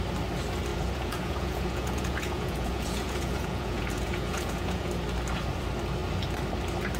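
Skillet of steak in thickened cornstarch gravy simmering: a faint steady bubbling with scattered small pops and ticks.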